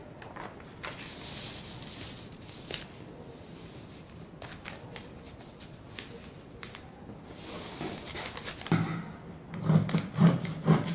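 Hands rubbing and smoothing a paper pattern over folded knit fabric, with soft rustles and small taps. In the last couple of seconds scissors snip through the stacked fabric layers in a quick series of cuts.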